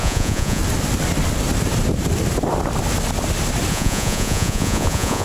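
Steady roar of Niagara's American Falls pouring onto the boulders at its base, heard up close from the water, with wind buffeting the microphone.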